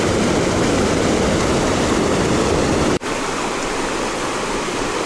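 Steady rushing of a shallow mountain stream flowing close by, cutting out for an instant twice, shortly after the start and about halfway through.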